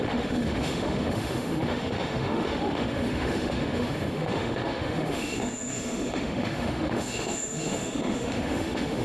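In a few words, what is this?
train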